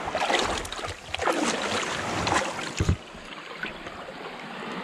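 Shallow water splashing and sloshing as a wooden stick is jabbed and dragged through it, with a sharp knock about three seconds in, then quieter water.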